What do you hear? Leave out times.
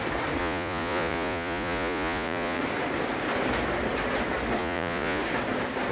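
Heavy rain falling in a steady hiss, with faint scattered clicks through it.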